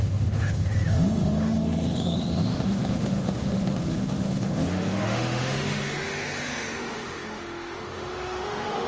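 Race car engine revving hard, its pitch climbing about a second in and again about four and a half seconds in, then holding steady.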